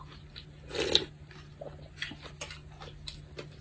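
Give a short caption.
Close-up eating sounds.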